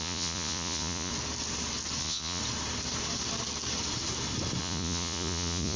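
Steady whir of rack-server cooling fans, with a single sharp click about two seconds in.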